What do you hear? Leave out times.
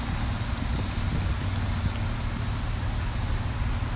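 A steady low rumble with a faint hum, like vehicle or outdoor background noise.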